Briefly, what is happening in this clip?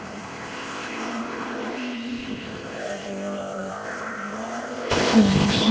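Renault Clio Williams Group A rally car engine revving hard, its pitch climbing and dropping repeatedly through gear changes and lifts for corners.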